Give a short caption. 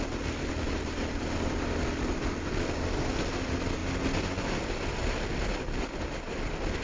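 Steady wind noise on the camera microphone of a moving motorcycle, over the low drone of the bike's engine, a Bajaj Pulsar 220F single-cylinder.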